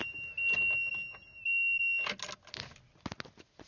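A truck's dashboard warning buzzer gives one steady high-pitched tone that cuts off a little over two seconds in. A few sharp clicks and brief rattles follow.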